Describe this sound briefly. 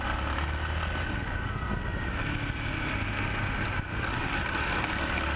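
Yamaha Ténéré 250 motorcycle riding along asphalt, its single-cylinder four-stroke engine running over steady wind and road noise.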